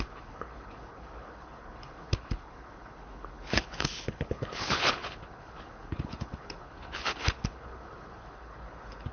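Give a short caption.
Typing on a computer keyboard: single key clicks early on.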